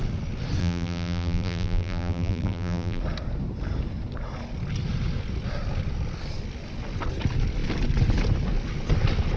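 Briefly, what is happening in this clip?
Mountain bike riding fast down a dirt singletrack: a continuous low rumble of tyres and wind rushing over the microphone, with scattered clicks and knocks from the bike over the rough ground.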